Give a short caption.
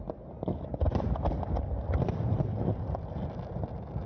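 Fireworks display.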